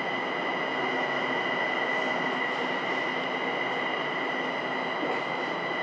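Linimo low-speed maglev train running, heard from the front of the car: an even rush of running noise with a steady high whine held over it.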